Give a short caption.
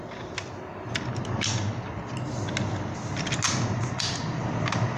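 Hard plastic clicking and rattling from a Bandai ThunderCats Thunder Lynx toy vehicle and its action figure as the figure is fitted into the cockpit.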